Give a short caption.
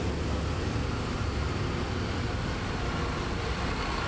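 Diesel locomotive's engine running with a steady low drone as it approaches slowly, mixed with steady road traffic noise.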